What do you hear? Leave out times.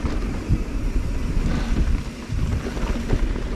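Wind buffeting the microphone and a mountain bike's tyres rolling over a dirt trail, a steady rumble with scattered clicks and rattles.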